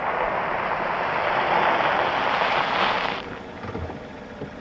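A steady rushing hiss with no pitch to it. It swells a little, then cuts off abruptly a little over halfway through, leaving a quieter background with a few faint ticks.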